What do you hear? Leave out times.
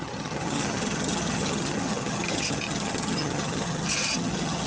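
Harbor Freight Greyhound small engine driving a Yerf Dog go kart under way. It runs steadily for most of the stretch.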